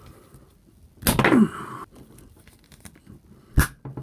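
Gedore combination pliers squeezed hard through a thick stranded copper cable with EPDM rubber insulation, the pliers struggling to get through. A loud creak with a falling pitch comes a little over a second in, and one sharp snap near the end as the jaws cut through.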